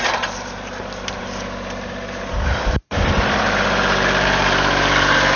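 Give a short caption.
Compact tractor engine running steadily as its front loader handles a log.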